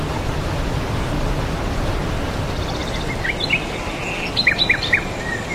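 Steady rush of river whitewater, with small birds chirping over it from about halfway through: a few short, quick chirps, most of them clustered about four and a half seconds in.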